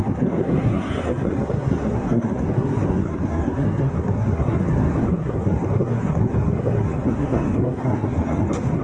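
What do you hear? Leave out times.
Steady wind rushing over the microphone of a moving motorcycle, with the bike's engine and road noise underneath.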